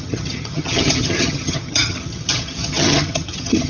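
Plastic wrapping around a toy oven rustling and crinkling as it is handled, with a few sharper crackles about two and three seconds in, the one near three seconds the loudest.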